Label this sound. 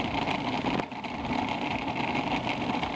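food processor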